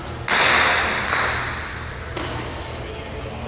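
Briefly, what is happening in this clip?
Jai alai pelota striking the court walls in a rally.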